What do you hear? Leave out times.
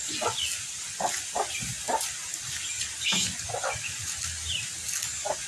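Chickens clucking in short, repeated notes.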